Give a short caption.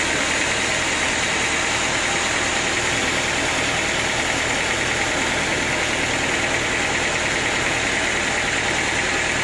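Band sawmill running steadily while its blade cuts lengthwise through a large teak log.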